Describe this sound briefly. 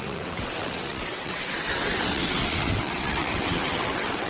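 Ocean surf breaking and washing in over shoreline rocks, with wind rumbling on the microphone.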